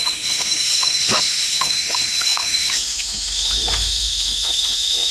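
American Pit Bull Terrier lapping water from a drinking-fountain jet, with many short irregular lapping clicks over the steady hiss of the water splashing onto a metal grate.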